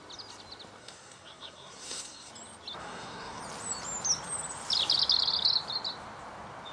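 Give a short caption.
Small songbirds chirping and singing outdoors.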